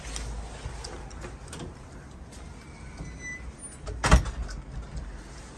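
A front door being pulled shut: one loud, sharp knock about four seconds in, over a low steady rumble of street noise.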